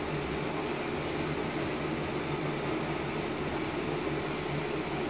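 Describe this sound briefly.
Scania N230UD double-decker bus's five-cylinder diesel engine running, heard inside the upper deck as a steady low hum with an even rush of fan and road noise.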